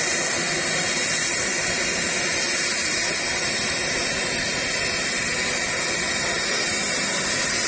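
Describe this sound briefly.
Jet aircraft engine noise, loud and steady.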